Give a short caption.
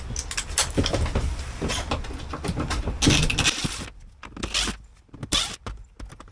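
Cordless drill-driver backing screws out of a plastic RV ceiling air-conditioner vent assembly, with clicking and rattling of screws and plastic.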